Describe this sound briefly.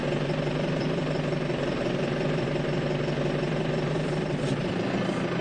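Tractor engine running steadily, heard from inside the cab, its note changing a few times as it powers a Danuser Hammer hydraulic post driver. Occasional short sharp knocks come from the hammer working a wooden fence post.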